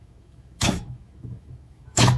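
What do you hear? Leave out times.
Slime being squeezed and kneaded by hand, giving wet squelching crackles in separate bursts.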